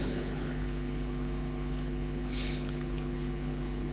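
Steady electrical mains hum from the microphone and recording chain: a low buzz with many evenly spaced overtones. A faint soft hiss comes about two and a half seconds in.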